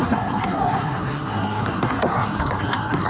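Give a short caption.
Light clicks and knocks of hands handling metal brake lines around a brake booster.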